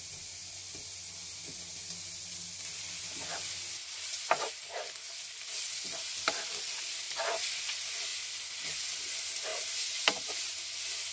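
Shredded cabbage and carrot frying in a pan with a steady sizzle. From about four seconds in, a spatula stirs the vegetables, scraping and knocking against the pan several times.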